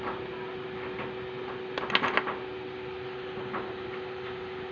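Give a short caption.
Small clicks and knocks of things being handled on a workbench: cable plugs, multimeter test leads and a plastic courier bag.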